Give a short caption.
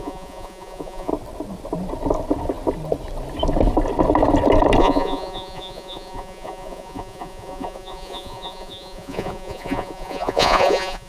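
Hobie fishing kayak on calm water.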